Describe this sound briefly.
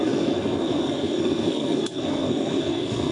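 Forge running with a steady rushing noise throughout.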